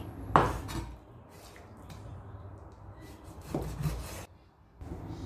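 Knife cutting raw meat into chunks on a chopping board: one sharp knock of the blade on the board about half a second in, then quiet rubbing and sawing as it slices, with a few lighter taps.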